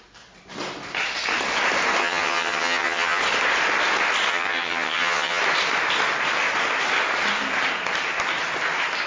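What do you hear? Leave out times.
Audience applauding: a few scattered claps.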